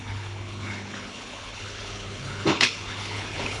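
Steady low hum of an aquarium air pump running in a small equipment room, with two quick knocks close together about three quarters of the way through.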